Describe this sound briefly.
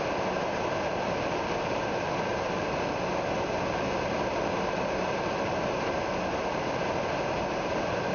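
A DHC-3 Turbo Otter's turboprop engine and propeller running steadily in flight, heard from inside the cockpit: an even drone with a thin high whine over it.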